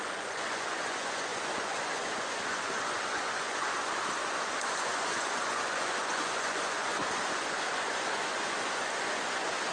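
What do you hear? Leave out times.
Small rocky creek running steadily over stones in a shallow riffle.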